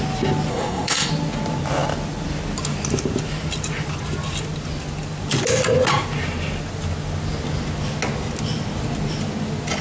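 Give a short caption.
Handling noise from a TV power-supply circuit board and its wires: rustling and scattered sharp clicks and rattles, over a faint steady low hum.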